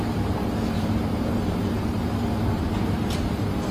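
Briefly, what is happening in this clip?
A steady low hum over a faint background din, with a couple of faint clicks.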